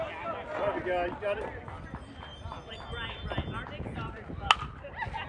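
A bat striking a pitched ball: one sharp crack about four and a half seconds in, with spectators' voices and calls around it.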